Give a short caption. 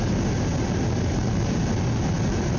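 Vehicle driving on a snow-covered road, heard from inside the cabin: a steady low drone of engine and tyres, with scattered faint clicks and ticks.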